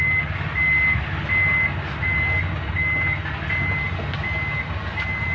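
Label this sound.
warning buzzer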